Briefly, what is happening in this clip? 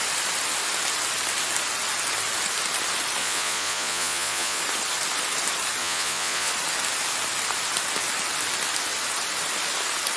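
Steady rain falling on wet paving stones and garden plants, an even hiss of many drops splashing.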